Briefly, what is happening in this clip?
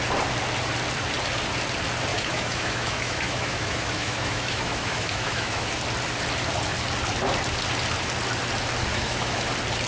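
Steady rain falling, an even hiss.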